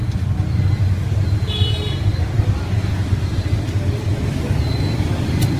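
Steady low rumble of passing street traffic, with a brief high-pitched tone about one and a half seconds in and a couple of faint light knocks near the end.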